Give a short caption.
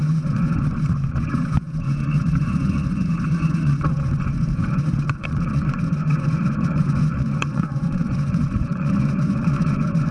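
Steady rushing and rumbling of a mountain bike ride picked up by an action camera: wind on the microphone and tyres rolling over a dirt singletrack, with scattered knocks from bumps in the trail.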